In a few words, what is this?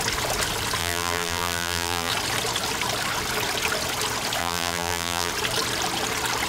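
running water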